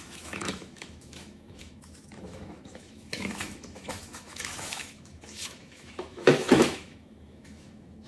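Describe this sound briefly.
Paper and plastic packaging being handled, with rustling and crinkling in several spells.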